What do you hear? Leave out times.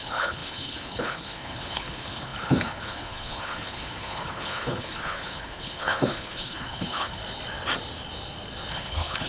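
Steady high chirring of crickets, with a few faint short taps and creaks scattered through it.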